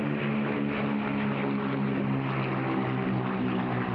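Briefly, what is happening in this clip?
Piston engines of a four-plane formation of propeller aerobatic aircraft, trailing smoke as they pass overhead, making a loud, steady drone.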